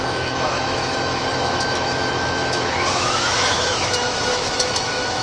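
DAF SB200 Wright Commander single-deck bus heard from on board, its driveline running with a steady whine; about three seconds in a second whine rises in pitch as the bus gathers speed, with a brief hiss of air at the same time.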